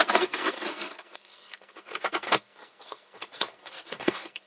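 Box cutter slicing through packing tape along the seams of a cardboard box: irregular short scratchy cuts and scrapes, with the cardboard being handled.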